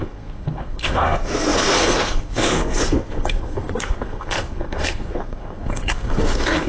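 Close-miked chewing and gnawing as meat is bitten and pulled off a braised pork rib bone, with many wet smacks and clicks and a longer noisy stretch about a second in.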